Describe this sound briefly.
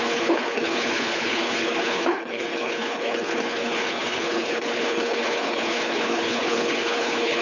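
Standing hooded hair dryer's blower running with a steady hum and hiss.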